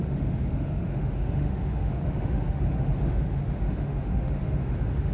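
Steady road and wind noise inside the cabin of a 1995 Nissan Pathfinder WD21 cruising at about 70 mph, over a low steady drone. The cabin is a little noisy, which the owner puts down to worn window felts and door channel weather stripping.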